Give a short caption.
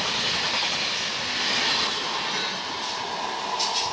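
Indian Railways express train coaches passing at speed close by: a steady rushing rumble with wheels clattering over the rail joints.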